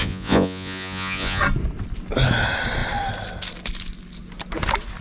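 Fishing tackle being handled: a hard-plastic jerkbait on a baitcasting rod and reel, making a run of small clicks and clinks, with a brief rattly patch near the middle.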